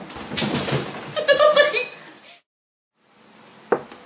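Knuckles rapping three times on an interior door, sharp and quick, about three and a half seconds in. Before that come scattered bumps and a short voice-like cry, then a second of silence.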